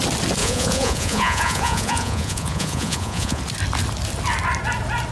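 Dogs' paws and people's footsteps on loose wood-chip ground, giving many small crunching clicks, with faint voices at times.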